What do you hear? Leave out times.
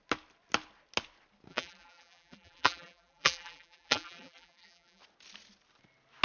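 Hatchet chopping the limbs of a small fallen tree.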